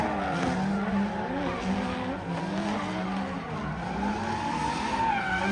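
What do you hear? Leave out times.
Drift cars sliding: engines revving up and falling back again and again, over tire squeal and skidding.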